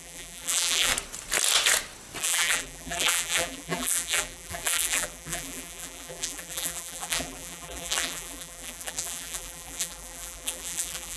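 Glassy slime being squeezed, folded and pulled by hand, making a run of sharp, sticky crackles and pops about two a second, then fainter scattered clicks as it is stretched.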